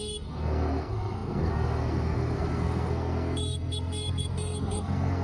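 TVS Raider 125's single-cylinder engine running while riding, with wind rush. A vehicle horn sounds in quick short beeps just at the start and again in a run of about five beeps about three and a half seconds in.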